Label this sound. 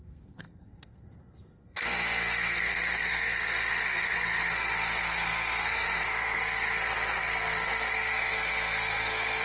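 air compressor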